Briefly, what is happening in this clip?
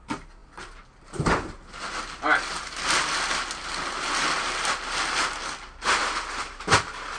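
Cardboard shipping box and packing material being handled as a case is unpacked: continuous rustling and crinkling of packaging.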